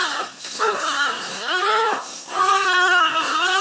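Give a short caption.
An infant crying: about six long, high-pitched wails in a row, each rising and falling, with short breaths between them.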